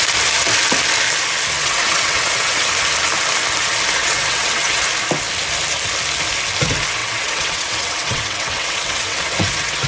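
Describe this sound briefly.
Chicken strips and sliced onion sizzling in a nonstick frying pan while a slotted spatula stirs them, with scattered light taps and scrapes of the spatula against the pan.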